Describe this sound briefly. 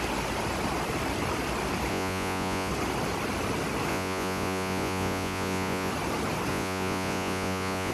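A shallow, rocky river rushing through whitewater rapids: a steady, dense rush of water over stones.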